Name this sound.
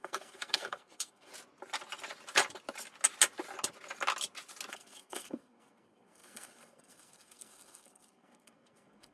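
furniture assembly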